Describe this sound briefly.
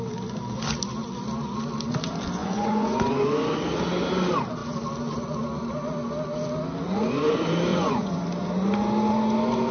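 Royal micro-cut paper shredder running as cardboard and paper packaging is fed through it, its motor buzzing with a pitch that swells and falls several times as pieces pass through the cutters, with sharp crackles of cardboard being cut.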